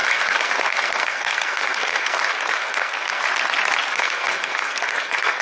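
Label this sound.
applause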